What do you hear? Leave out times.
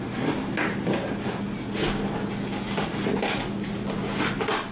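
Glued cardboard box flaps being pried and torn open by hand: irregular scrapes, rips and sharp cracks of cardboard.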